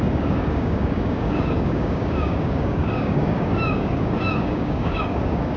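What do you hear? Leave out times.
Steady outdoor city ambience, a constant hum of distant traffic and air.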